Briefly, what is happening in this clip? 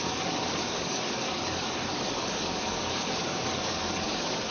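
Automatic PE film fabric packing machine running: a steady hiss of machinery with a few faint clicks.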